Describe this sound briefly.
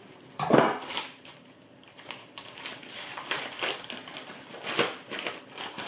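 Small survival-kit items and their plastic packaging being handled and unpacked from a pouch.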